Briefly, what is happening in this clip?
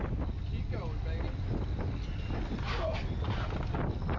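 Steady low wind rumble on the microphone aboard an open fishing boat at sea, with people calling out over it.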